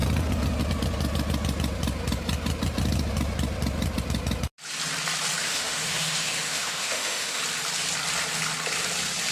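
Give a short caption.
A miniature engine running a belt-driven mini mill.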